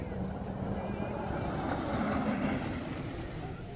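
A watercraft engine running steadily, with rushing water, growing louder a little past the middle.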